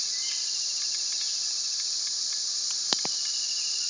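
Steady high-pitched chorus of insects, with a few faint chirps over it and one sharp click about two and a half seconds in.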